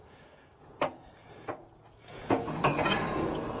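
Steel cattle-handling alley knocking twice as a calf moves through it, then a longer metallic scraping rattle from about two and a half seconds in.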